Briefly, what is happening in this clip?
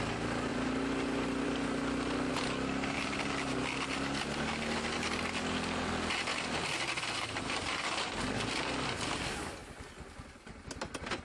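Kawasaki Prairie 360 ATV's single-cylinder four-stroke engine running while plowing snow.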